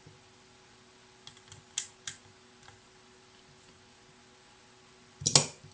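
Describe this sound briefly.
Scattered small clicks and taps from handling the plastic case of a portable radio speaker during reassembly.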